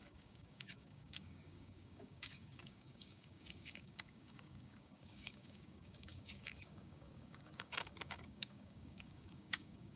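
Light clicks and taps of tweezers and gloved fingers handling small metal parts inside an opened iPad 2, fitting the Wi-Fi antenna cable to its connector on the logic board. There is one sharp click near the end, over a low steady hum.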